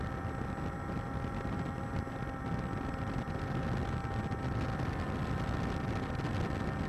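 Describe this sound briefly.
Walkera Scout X4 quadcopter's electric motors and propellers, heard through the onboard camera's microphone: a steady, even whine of several tones over a low rumble of air and wind buffeting the microphone.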